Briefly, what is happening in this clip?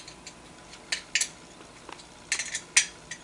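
Small metal clicks and clinks of a hex key working the clutch housing bolts on a CY 23cc two-stroke engine's crankcase as they are tightened down in a cross pattern. The sharp ticks come at irregular intervals, some in quick clusters.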